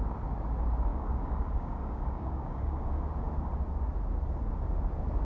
On the corner of Eyre Place and Eyre Crescent, Edinburgh, Edinburgh, UK - Cobblestones and Clock
Walking around Edinburgh I noticed the partciular sound produced by vehicles driving over the cobblestones, and the noise of the rubber on the tyres. I stopped to record this sound, and towards the end of the recording, very nicely, a clock in a house on the corner struck 12. It is very faint, but I love that now I know - through listening - that the household on the corner has a beautiful clock that sometimes makes a duet with the traffic sounding on the cobblestones.